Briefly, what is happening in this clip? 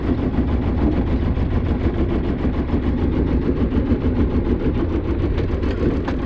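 Sailboat's auxiliary engine running steadily at low speed, an even drone.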